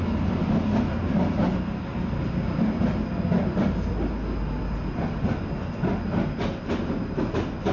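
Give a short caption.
Tram running along the track, heard on board: a steady low hum with the wheels clicking and knocking over rail joints at irregular moments throughout.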